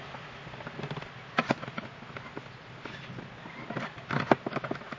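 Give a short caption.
Screwdriver backing out screws from the plastic back panel of a portable party speaker: scattered small clicks and scrapes, most of them in the later part.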